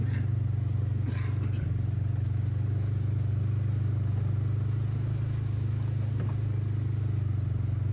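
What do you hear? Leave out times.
Ranger utility vehicle's engine running steadily as it drives through tall weeds, a constant low drone.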